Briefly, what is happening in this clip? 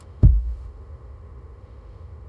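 Keys jangling.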